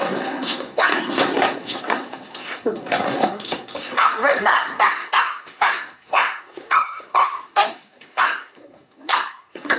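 Shih Tzu puppy growling continuously, then breaking into a run of short, sharp yapping barks, about two a second, as it play-attacks a spring door stop.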